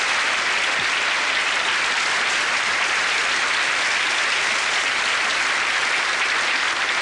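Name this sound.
applause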